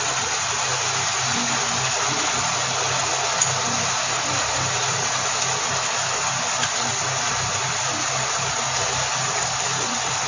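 Chicken pieces cooking in a nonstick pan on the stove: a steady hiss with a low hum underneath, and a couple of faint clicks.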